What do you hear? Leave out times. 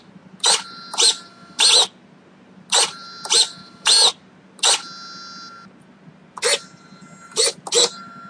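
Small hobby servo tilting the MiniHawk's front-motor nacelle in quick, repeated moves.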